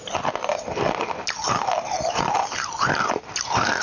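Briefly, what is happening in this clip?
Close-up crunching and chewing of small hard mini candies: a dense run of crisp crunches.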